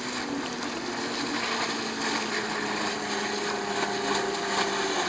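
Mariner 115 outboard motor on a 16-foot speedboat running at speed across the water: a steady drone whose pitch sinks slowly and drops a little more near the end. Wind noise on the microphone underneath.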